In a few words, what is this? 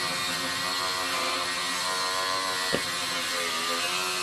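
angle grinder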